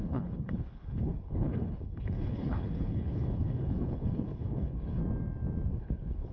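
Wing Wing Z-84 flying wing's electric motor and propeller winding up to a high whine about two seconds in, as the plane is launched. The whine then holds steady, dropping slightly in pitch twice, over heavy wind noise on the microphone.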